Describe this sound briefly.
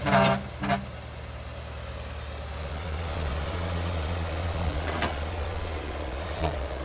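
CAT hydraulic excavator's diesel engine running under load as it digs and loads soil, with scattered knocks and clanks from the bucket and dropping earth.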